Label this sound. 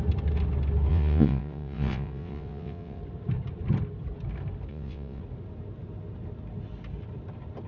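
car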